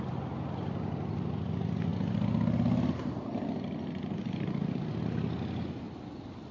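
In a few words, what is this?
engine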